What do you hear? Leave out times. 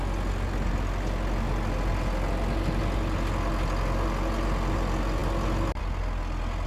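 Komatsu D20P bulldozer's diesel engine running steadily.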